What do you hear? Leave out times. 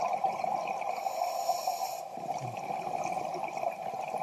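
Scuba diver breathing through a regulator underwater.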